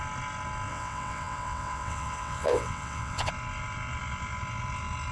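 Refrigeration vacuum pump running steadily with a constant whine, pulling a vacuum on an empty car AC system through the manifold gauges. A brief knock sounds about two and a half seconds in.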